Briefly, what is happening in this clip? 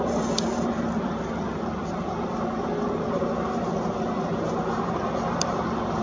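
US Marine Corps AH-1Z Viper attack helicopter flying overhead: a steady, loud noise of rotors and turbine engines with a constant low hum.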